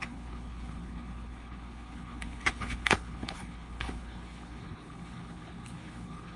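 Small cardboard box being handled and pried open by hand: a few short, sharp clicks and cardboard snaps, the loudest two about two and a half and three seconds in, over a steady low hum.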